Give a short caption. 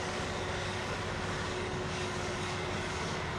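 Claas Jaguar 990 self-propelled forage harvester running under load, chopping maize.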